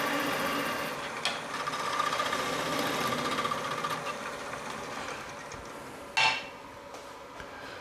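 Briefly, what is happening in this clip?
A turning tool cutting the spinning London plane wood on a lathe, thinning the narrow neck where the piece meets the chuck. The cuts come in stretches.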